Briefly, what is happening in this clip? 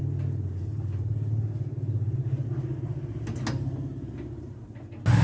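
Homemade mini buggy's underbone motorcycle engine running.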